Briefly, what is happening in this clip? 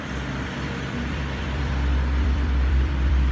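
Background traffic noise.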